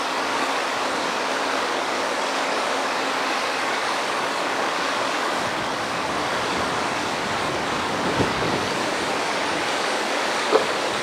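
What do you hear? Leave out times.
Steady wash of small waves breaking on a sandy beach.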